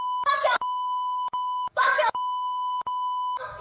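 Censor bleep: a steady beep tone blanking out a young child's swearing. It sounds in several long stretches, broken by short bursts of the child's voice.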